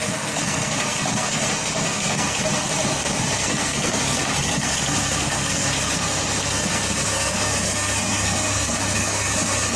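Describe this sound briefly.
Stone grain mill running steadily, its millstones grinding grain fed from a sack in the hopper into meal.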